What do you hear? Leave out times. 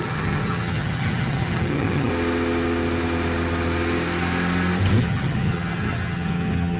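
2008 Yamaha R1's inline-four engine running through an Akrapovic exhaust while driving a dyno roller.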